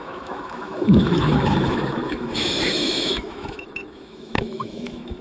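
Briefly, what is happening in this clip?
Scuba diver breathing through a regulator at depth.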